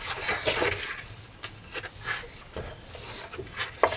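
Sheets of a scrapbook paper pad being turned over by hand: several soft swishes and rustles of paper, with a couple of sharper knocks near the end.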